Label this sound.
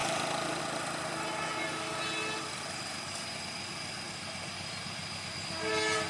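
train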